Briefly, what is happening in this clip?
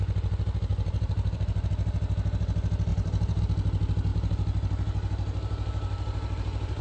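Honda CB500F's parallel-twin engine idling steadily in neutral, with an even, regular exhaust pulse.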